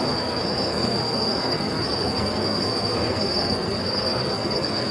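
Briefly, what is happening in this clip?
Forest ambience of insects, likely crickets, trilling in one steady high tone with a faint regular pulse, over a soft even hiss.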